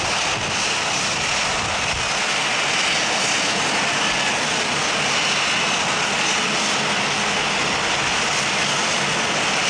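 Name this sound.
aircraft engine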